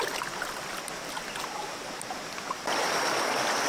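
A fish flapping in shallow water over stones makes a few small, scattered splashes. About three seconds in this cuts suddenly to the louder, steady rush of a shallow rocky stream with small cascades, with a thin, steady high tone over it.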